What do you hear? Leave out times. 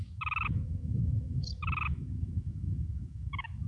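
Small plover calling repeatedly beside its nest: a string of short, sharp call notes, some higher and thinner, some lower and fuller, the kind of calling a plover makes when alarmed near its nest. A low rumble of wind on the microphone runs underneath.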